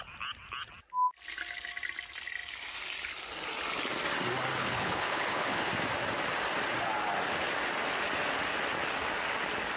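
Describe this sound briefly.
Whole cabbage kimchi frying in hot pork fat in a wok.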